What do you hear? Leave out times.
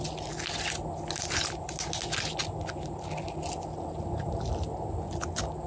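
Glossy glitter slime being squeezed, stretched and pulled apart by hand: scattered sticky clicks and crackles.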